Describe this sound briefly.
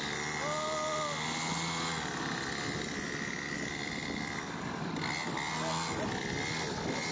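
A 49cc petrol mini dirt bike engine running as it is ridden along.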